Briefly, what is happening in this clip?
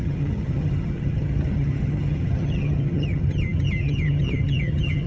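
Steady low rumble of city traffic.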